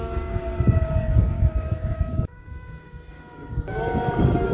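Motor of a Lightning 1 delta-wing RC model plane whining in flight, its pitch sliding slowly down, over wind rumble on the microphone. The whine drops away abruptly a little past halfway, then swells back about a second later.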